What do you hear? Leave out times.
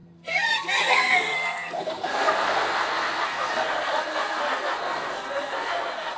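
A man laughing in high, wavering bursts.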